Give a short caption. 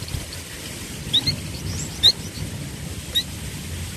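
Flamboyan songbirds calling.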